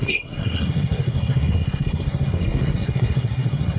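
Motorcycle engine idling close by, a steady fast throb with traffic noise around it; the sound drops out briefly about half a second in.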